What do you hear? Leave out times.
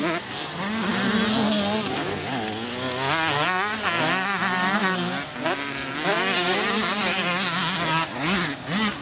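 Several two-stroke motocross bikes racing, their engines revving hard and overlapping, the pitch rising and falling sharply with each throttle change and gear shift, with brief dips in loudness between bursts.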